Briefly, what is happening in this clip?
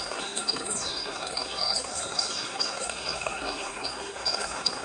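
Woodland bird chorus: several birds chirping and singing throughout, over a high note repeated at an even pace and a steady background hiss.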